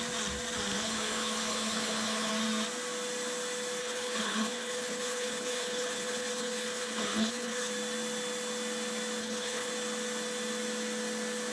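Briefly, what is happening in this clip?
Carbide 3D router spindle on a Shapeoko CNC running at a steady high pitch as it cuts across an MDF spoilboard, with the rush of dust extraction.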